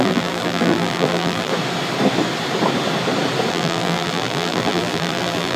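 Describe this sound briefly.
Automatic car wash heard from inside the car.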